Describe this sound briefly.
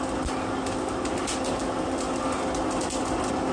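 A forge blower hums steadily over a charcoal fire.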